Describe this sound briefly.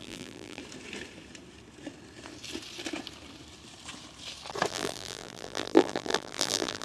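Rummaging in a plastic tackle box: crinkling and rustling of blister-packed fishing tackle, with light clicks and knocks from the plastic trays.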